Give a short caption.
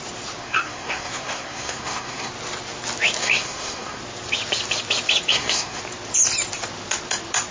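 Two five-week-old Chihuahua puppies play-fighting: short, high yips and squeaks come scattered through.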